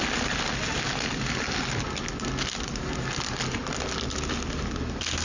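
Plastic packaging crinkling and rustling in irregular crackles as a shipping pouch is opened and a cellophane-bagged coaster is handled, with a louder burst of rustling near the end.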